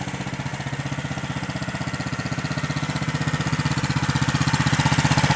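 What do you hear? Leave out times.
A 6.5-horsepower mini bike's small single-cylinder engine running as it is ridden, a steady rapid putter.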